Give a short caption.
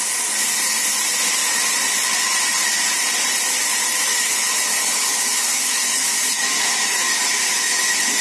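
Sawmill band saw running steadily and cutting mango timber as it is pushed through: a constant high hiss with a steady whine.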